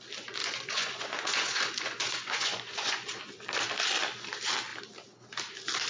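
Hands crinkling and pulling at a paper mailer envelope while struggling to tear it open: irregular rustling that comes and goes, with a short lull about five seconds in.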